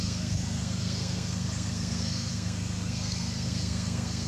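A steady low motor hum, like an engine running, holding an even level throughout. Short high-pitched chirps come and go over it.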